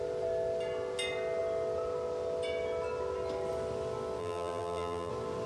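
Several large tuned tubular wind chimes ringing in the breeze, their long tones overlapping. A few fresh strikes come about half a second in and again around the middle.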